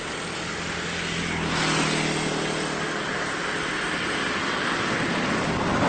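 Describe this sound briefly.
Distant jet engines of a Boeing 777F freighter taxiing at low thrust, a steady hum, mixed with road traffic.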